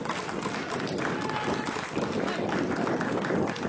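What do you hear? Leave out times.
Spectators at a baseball ground applauding: a dense, irregular patter of handclaps with voices mixed in.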